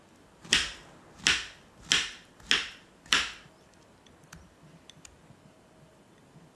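A banana being peeled and cut up: five short, sharp sounds about two thirds of a second apart, then a few faint clicks as the pieces are set into a glass container.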